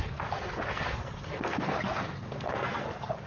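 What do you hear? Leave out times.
People wading through shallow floodwater, their steps sloshing and splashing at an irregular pace.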